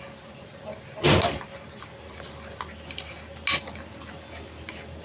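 Metal spoon stirring a drink mixture in a ceramic bowl, clinking against the bowl twice: once about one and a half seconds in, and a sharper, briefly ringing clink a couple of seconds later, with a few faint taps between.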